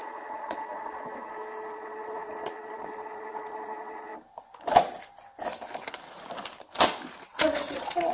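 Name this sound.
machine hum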